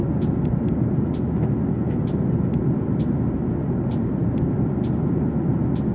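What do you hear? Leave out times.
Steady cabin noise of a jet airliner in cruise: an even, low roar of engines and airflow heard inside the cabin, with scattered faint clicks.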